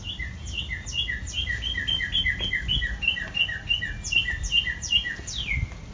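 Northern cardinal singing: a rapid run of repeated slurred whistled phrases, about three a second, ending in one long falling note.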